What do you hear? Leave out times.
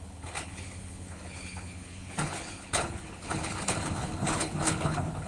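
Komatsu hydraulic excavator's diesel engine running steadily.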